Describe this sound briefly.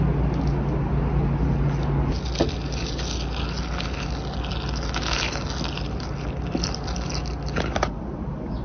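A baked sweet potato being peeled by hand over a ceramic bowl: soft tearing and crackling of the skin.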